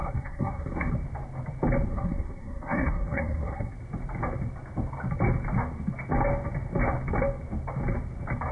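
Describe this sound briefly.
Hand-cranked plastic toy earthquake shake table running: its crank mechanism clicks and rattles rapidly as the platform shakes a tower of plastic linking cubes.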